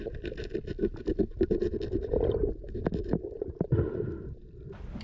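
Underwater handling noise through a camera housing: a quick run of clicks, knocks and scrapes as a speared fish is gripped and worked on a spear shaft. About four and a half seconds in it changes abruptly to wind and hiss above the water.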